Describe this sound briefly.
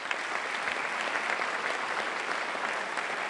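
Audience applauding.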